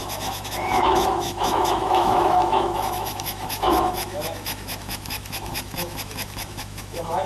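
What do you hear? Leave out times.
Faber-Castell Pitt pastel pencil making quick, short strokes on Pastelmat paper.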